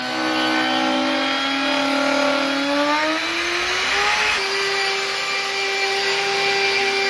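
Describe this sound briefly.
Bosch 2¼ hp router running with a Grizzly bit, cutting across a live edge slab on a leveling sled. A continuous high whine whose pitch dips and rises again several times along the pass.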